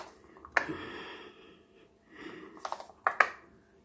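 A spoon scraping and tapping in a bowl of flour batter while a potato patty is coated: a few sharp clicks, about three of them close together near the end, with soft scraping between.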